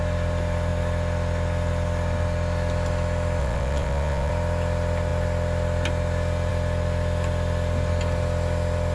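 Air compressor motor running steadily, its pitch steady after starting up just before, feeding an air-powered brake bleeder. A few light metallic clicks from a spanner working the brake caliper's bleed nipple.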